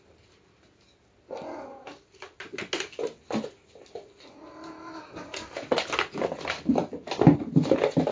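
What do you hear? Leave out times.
Oriental kittens play-fighting.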